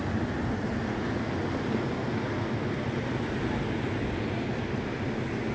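Steady rushing noise of wind and sea surf at an even level, with no distinct events.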